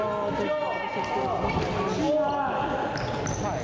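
A basketball being dribbled and bounced on an indoor court floor during a youth game, with players' voices in the background.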